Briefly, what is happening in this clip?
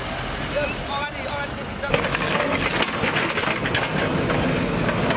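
JCB backhoe loader working a rubble pile: its diesel engine running while the bucket scrapes and knocks through broken bricks and concrete.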